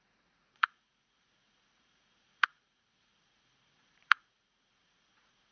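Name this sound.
pop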